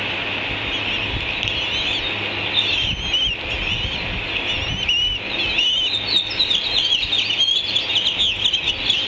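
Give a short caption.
Ospreys calling at the nest: rapid, high-pitched chirps repeated throughout, over a low rumble.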